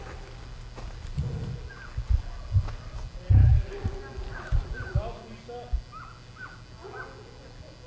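Footsteps on dirt and low thumps, the loudest about three and a half seconds in. From about four seconds in, dogs yap over and over in short high yelps.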